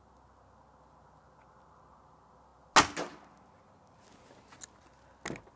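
A .22 break-barrel air rifle (Gamo Magnum Gen 2) fires a single shot about two and a half seconds in: one sharp, loud crack with a brief ring-out. A few faint ticks and a smaller knock follow near the end.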